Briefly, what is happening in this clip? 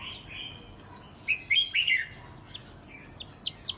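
Caged pied fantail singing.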